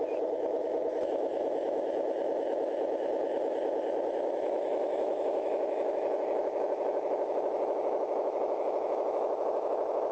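Garden-scale model diesel locomotive running with its train: a steady, fluttering engine-like drone.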